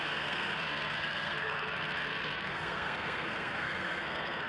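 Jet engines of a Lion Air Boeing 737 running loud and steady as the airliner taxis close by.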